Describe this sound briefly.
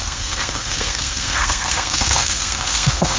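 Two bulldogs, one an Alapaha bulldog, bounding through standing wheat: dry stalks rustling against them, with wind rumbling on the microphone.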